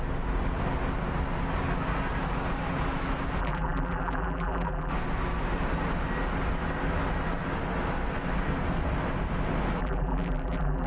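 A bus's engine running and road and wind noise at highway speed, heard from inside the driver's cab as one steady drone.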